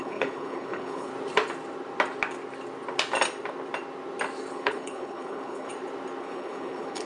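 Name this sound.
peppercorns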